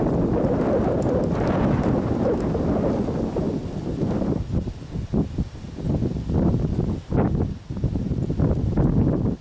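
Wind buffeting the microphone outdoors: a loud, low rumbling noise, steady at first and then coming in uneven gusts through the second half.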